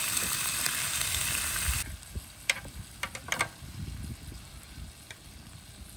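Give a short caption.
Fish pieces sizzling in hot oil in a grill pan.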